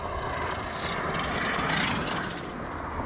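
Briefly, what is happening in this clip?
Highway traffic going past a bicycle on a road shoulder: several vehicles swell up and fade away one after another, over continuous road and wind noise.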